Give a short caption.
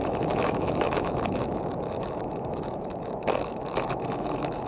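Wind rushing over a bike-mounted action camera's microphone as a road bike rides at about 30 km/h, swelling and easing, with a few short knocks.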